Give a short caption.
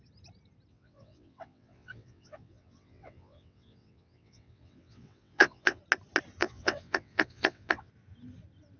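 Grey francolin calling.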